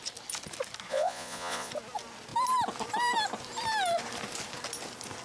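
Australian Shepherd-mix puppy yelping, about four short high cries in a row, as an older dog plays too roughly with it. Light scuffling clicks sound around the cries.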